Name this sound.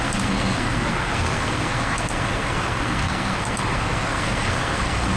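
computer mouse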